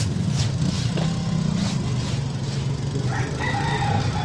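Footsteps scuffing on a paved street over a low outdoor rumble, then a single long pitched call lasting about a second near the end.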